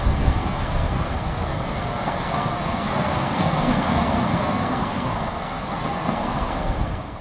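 Small waves washing in over a shore of rounded boulders, a steady rushing of surf, with some wind rumbling on the microphone. The sound drops away sharply near the end.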